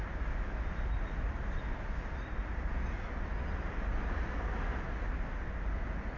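Steady wind noise on an open-air microphone over the sea: a continuous low rumble and rushing hiss with no distinct events.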